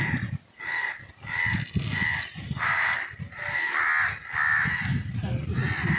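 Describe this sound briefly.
Crows cawing over and over, a run of short harsh calls.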